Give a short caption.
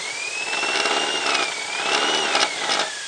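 Aviat Husky bush plane's engine and propeller heard as a steady whine over hiss.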